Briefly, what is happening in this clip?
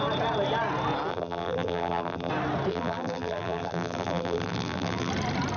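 Crowd of spectators shouting and cheering over a steady low drone of boat engines.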